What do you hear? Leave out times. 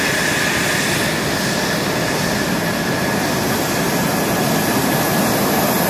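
Fighter jet engines running loudly with a steady high whine.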